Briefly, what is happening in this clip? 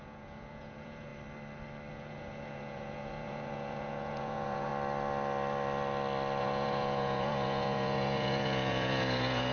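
A veteran lightweight motorcycle's small engine running steadily as it climbs past.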